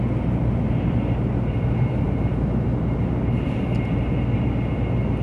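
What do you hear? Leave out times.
Shinkansen bullet train running at speed, heard from inside the passenger car: a steady rush of running noise over a constant low hum.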